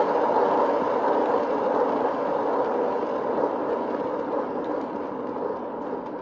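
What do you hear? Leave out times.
A hand-spun turntable for paint pouring rotating.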